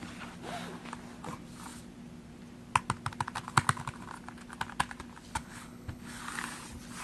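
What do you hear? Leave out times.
Keys of a ThinkPad X1 Yoga laptop keyboard being pressed, in scattered runs of quick clicks.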